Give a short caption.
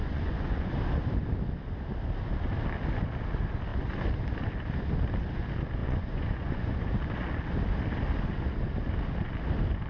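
Wind buffeting the microphone of a helmet-mounted action camera on a fast mountain-bike descent, mixed with the rumble of knobby tyres rolling over dirt and gravel.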